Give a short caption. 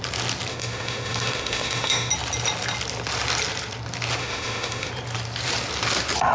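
Kitchen knife finely shredding a head of cabbage on a wooden cutting board.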